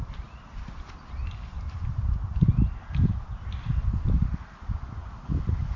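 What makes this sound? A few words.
golf club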